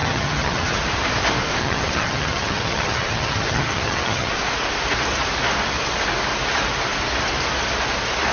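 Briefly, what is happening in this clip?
Steady rain falling on water, an even hiss of many drops.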